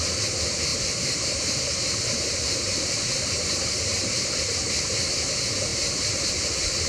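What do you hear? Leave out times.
Steady rush of river water.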